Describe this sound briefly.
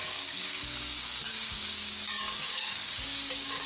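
Food sizzling in a hot stainless steel wok as it is stir-fried, with a metal spatula repeatedly scraping and clicking against the pan.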